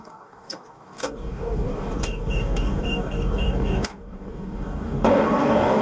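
Switches clicking in the cab of a 1988 ZiU-682V trolleybus. A low electrical hum comes on, with a high buzzer beeping about four times a second, and both cut off with a click just past three and a half seconds in. About five seconds in, a louder steady running noise from the trolleybus's machinery starts and keeps going.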